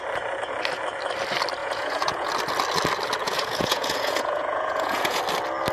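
Miniature auto-rickshaw moving off with a steady mechanical whirr and rattle that climbs slowly in pitch, with small clicks along the way.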